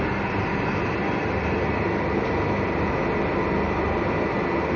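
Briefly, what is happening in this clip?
Steady, loud drone of running factory machinery on an animal-fat rendering line: the motors and pumps of the processing equipment, with a few faint held tones over a dense rumble.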